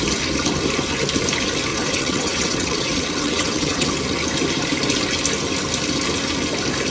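Steady rush of running water, as from a kitchen tap left on.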